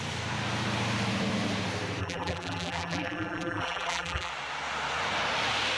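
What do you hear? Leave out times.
Car engine running with road and wind noise while driving.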